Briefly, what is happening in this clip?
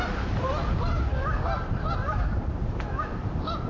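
A flock of geese honking.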